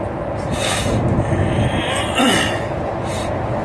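Steady engine and road drone inside a MAN shuttle bus cruising at speed, with a brief, loud, sudden noise about two and a half seconds in.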